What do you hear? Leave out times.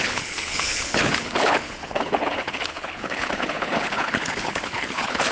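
Scott Ransom full-suspension mountain bike ridden fast down a loose forest dirt trail: tyres crunching and skidding through dirt, with many sharp knocks and rattles as the bike hits roots and rocks.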